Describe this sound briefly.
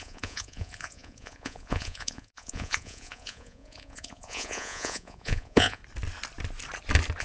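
Close-miked chewing and wet mouth sounds of someone eating chicken biryani by hand, with many short clicks. Fingers mixing and scooping rice on a metal tray at times.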